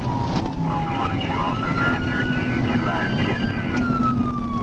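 Police siren on a slow wail, falling in pitch, rising again about two seconds in and starting to fall near the end. It sounds over steady engine and road noise of the pursuing cruiser.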